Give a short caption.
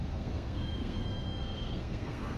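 Coach's diesel engine and road noise heard from inside the cab while driving, a steady low rumble.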